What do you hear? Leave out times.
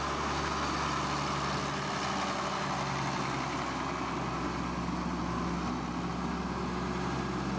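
Ford TW25 tractor's diesel engine running steadily at road speed, heard close to the bonnet.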